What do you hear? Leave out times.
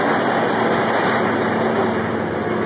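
Hydraulic demolition excavator working: a steady engine drone with scattered crunches of building material being torn down.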